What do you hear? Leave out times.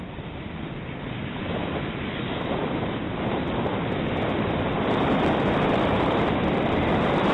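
Wind rushing over a skier's camera microphone on a downhill run, mixed with the hiss of skis on snow.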